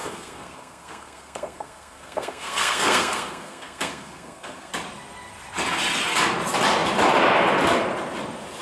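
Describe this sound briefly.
Long corrugated metal roofing panel being slid up onto a roof.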